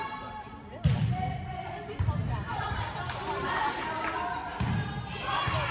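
A volleyball struck in a rally in a gymnasium: four sharp smacks, the first about a second in and the loudest, echoing in the hall, with voices in between.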